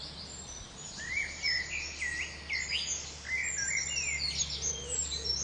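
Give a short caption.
Several songbirds singing over one another in short phrases of chirps and fast trills.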